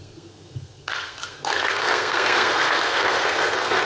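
Audience applauding: a few claps start about a second in, then the whole room joins in and the applause carries on steadily.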